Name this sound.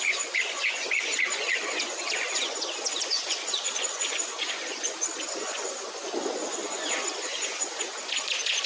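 birds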